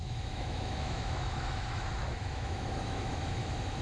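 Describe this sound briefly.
Motorized bicycle's small four-stroke engine running steadily under way during its break-in run, with heavy wind noise on the microphone from riding.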